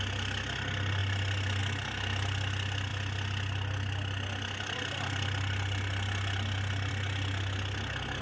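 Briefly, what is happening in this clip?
Amphibious Combat Vehicle's diesel engine running at low speed, a steady low drone with a whine above it.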